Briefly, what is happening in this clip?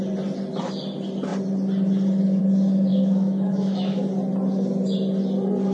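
A steady low hum held on one pitch throughout, with short high chirps, like small birds, now and then.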